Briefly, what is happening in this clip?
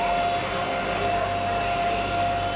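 Friendship Boat's engine running steadily.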